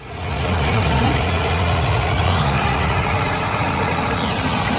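Steady truck engine sound, a low idling rumble that starts as the toy truck is set moving and runs on evenly.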